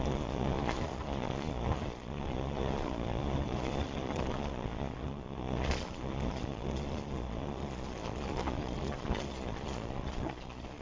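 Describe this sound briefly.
Wind buffeting a helmet-mounted camera's microphone on a fast downhill mountain-bike descent over dirt singletrack, with the bike and tyres rattling and knocking over bumps.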